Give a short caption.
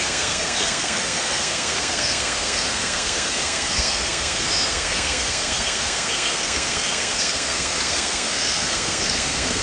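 Mountain waterfall cascading over granite rock ledges, a steady rush of water. Small birds chirp in short, repeated high calls throughout.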